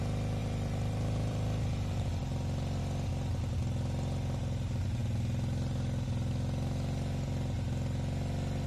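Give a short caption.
2007 Harley-Davidson Softail Custom's Twin Cam 96 V-twin idling steadily while Seafoam is drawn into the intake through a vacuum-line hose.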